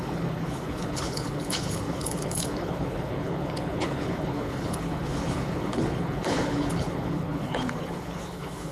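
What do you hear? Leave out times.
Steady car noise.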